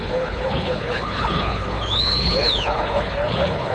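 A light pro stock John Deere pulling tractor's diesel engine idling low at the starting line under crowd chatter. About two seconds in, a high whistle rises, holds for a moment, then falls away.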